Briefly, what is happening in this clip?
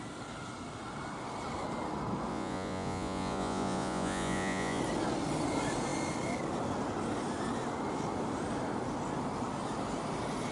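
Several 1/10 scale electric RC touring cars racing: thin high motor whines rising and falling as the cars speed up and slow for corners, over a steady hiss of tyres on damp asphalt.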